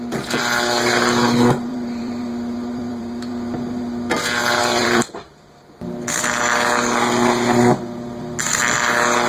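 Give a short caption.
Jacob's ladder powered by a microwave oven transformer: a steady high-voltage arc buzz at mains frequency. About five louder crackling spells break through it as the arc climbs the wires.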